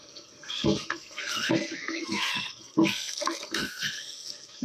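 Spatula stirring a thick mixture of part-boiled urad dal and chicken in masala in a pressure cooker pot: about half a dozen wet, squelching strokes with some scraping against the pot, at an irregular pace.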